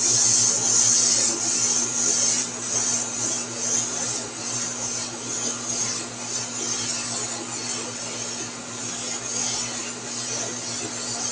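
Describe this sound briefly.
Airbrush spraying paint.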